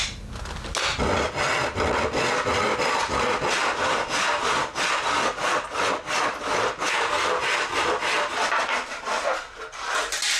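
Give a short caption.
Hand saw cutting through a wooden board in a plastic miter box, in fast, regular back-and-forth strokes.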